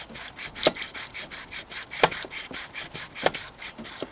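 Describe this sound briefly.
Hand pump of a brake pressure-bleed kit being worked to pressurise the brake system to just over 1 bar.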